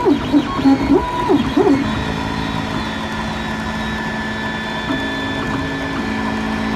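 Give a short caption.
MakerBot 3D printer's stepper motors whining as the print head moves back and forth printing a part.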